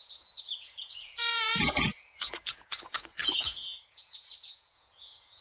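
Pond ambience of bird chirps and insect-like buzzing. About one and a half seconds in comes a warbling call, followed by a quick run of sharp clicks and short chirps.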